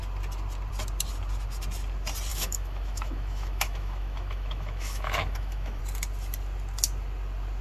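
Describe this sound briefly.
Scattered small clicks and knocks of hard plastic as a floodlight camera fixture is handled and fitted by hand.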